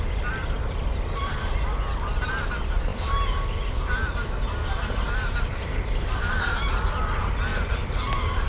Moorlinse, Kleine Wiltbergstraße, Berlin Buch - birds, frogs, train
place revisited on warm evening in late spring
(Sony PCM D50, DPA 4060)
Berlin, Germany, 16 June, 22:30